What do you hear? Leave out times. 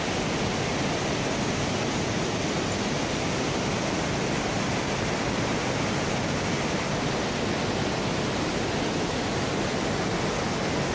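White water of a mountain stream cascading over rocks down a narrow channel, a steady loud rush.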